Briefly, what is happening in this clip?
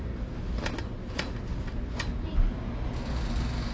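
Laundry being handled and pulled off a metal folding drying rack.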